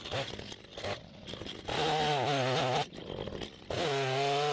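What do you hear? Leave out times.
Petrol two-stroke chainsaw cutting logs.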